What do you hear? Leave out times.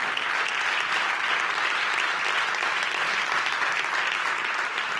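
Theatre audience applauding steadily, many hands clapping at an even level, welcoming a guest onto the stage.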